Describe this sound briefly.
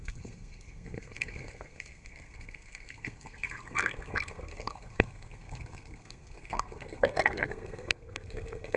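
Water and bubble noise around a diver's camera.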